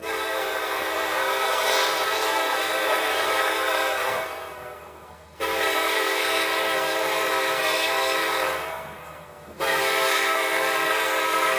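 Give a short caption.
Diesel freight locomotive's multi-tone air horn sounding a series of blasts, mostly long with one short, louder as the train nears, the last blast the loudest.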